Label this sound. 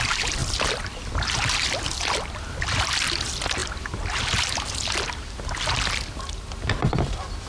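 rowing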